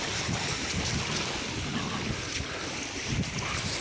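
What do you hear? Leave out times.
A dog's sounds over steady wind on the microphone and small waves lapping at the shore.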